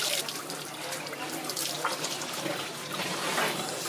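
Water running from a hose onto a fish and a wet wooden cutting board, strongest for the first half second and then trickling more softly. There is one sharp knock about two seconds in.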